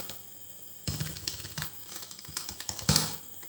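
Computer keyboard keys being typed in a few short bursts of keystrokes, the loudest burst about two and a half seconds in.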